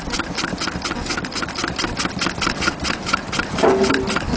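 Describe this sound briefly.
Antique Willcox & Gibbs chain-stitch sewing machine running and stitching a scrap of fabric.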